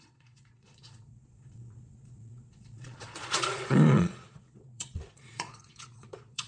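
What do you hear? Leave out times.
A man gulping water from a large plastic jug, with faint swallowing sounds.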